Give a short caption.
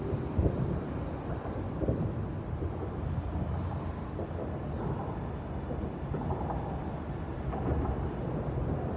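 Wind buffeting a phone's microphone outdoors: a continuous low rumble that swells and eases in gusts.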